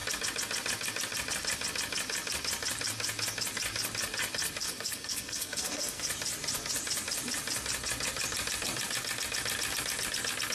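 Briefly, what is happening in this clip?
Early flat-base Mamod SE1 toy steam engine running under steam: its small brass oscillating cylinder chuffs in a rapid, even rhythm as the flywheel spins.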